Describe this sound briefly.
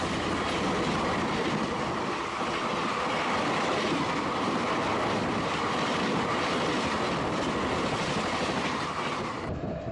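Tejas Express coaches passing close at speed on the adjacent track: a loud, steady rush of wheels clattering over the rails.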